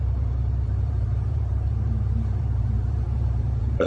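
A steady low hum with nothing else over it, then about four seconds in a brief, loud vocal sound from a woman with food in her mouth.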